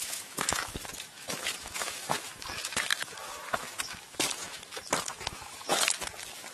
Harter Fell, Penrith, UK - Walking up Harter Fell
England, United Kingdom